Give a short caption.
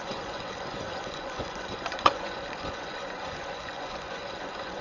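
Road bicycle riding noise picked up by a camera mounted on the bike: a steady whir of drivetrain and tyres on asphalt, broken by a few sharp clicks.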